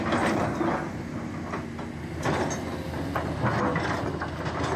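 Caterpillar 336 hydraulic excavator's diesel engine running under a steady drone, with frequent irregular clanks and rattles of steel against rock.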